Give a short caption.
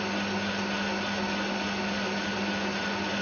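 Bosch bench drill press running while its bit drills into a metal plate.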